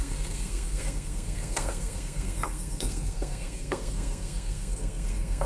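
Wooden spatula stirring and scraping fried potato cubes through mint paste in a non-stick kadhai, with a light sizzle of frying and a handful of separate sharp knocks of the spatula against the pan. A low steady hum runs underneath.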